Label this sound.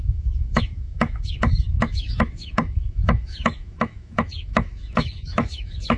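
knife chopping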